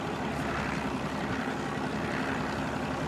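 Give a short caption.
Fishing boat's motor running steadily under way, a constant low drone with water and wind noise over it.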